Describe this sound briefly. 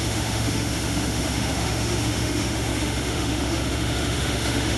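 John Deere 1075 Hydro/4 combine harvester working through wheat: a steady, loud diesel engine and threshing machinery.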